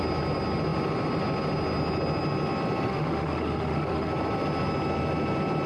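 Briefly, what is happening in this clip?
Small helicopter in flight, heard from inside the cabin: a loud, steady engine and rotor noise with a low pulsing beat and several steady high whining tones.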